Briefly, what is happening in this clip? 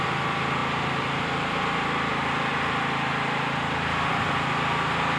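A steady machine hum with an even hiss, unchanging throughout, like a motor or blower running.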